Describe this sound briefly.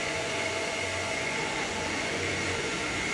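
ILIFE V5S robot vacuum running, a steady fan and motor noise with a high whine held at one pitch.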